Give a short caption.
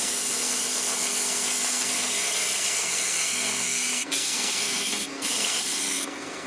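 Wood lathe running, with a steady motor hum, while a hand-held turning tool cuts the spinning apple wood blank: a loud hissing scrape that stops and starts as the tool is lifted and set back on the wood.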